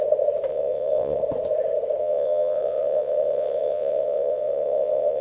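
Male black grouse rookooing at a lek: a steady, unbroken low cooing chorus from many displaying cocks, with a few faint short higher calls over it.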